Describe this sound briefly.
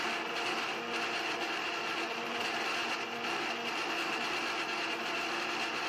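Electric countertop blender running steadily as it purees guava into juice.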